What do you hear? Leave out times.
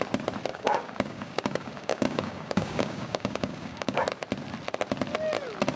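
Aerial fireworks shells bursting one after another, a dense run of bangs and crackling pops, with short repeated calls sounding between the bangs.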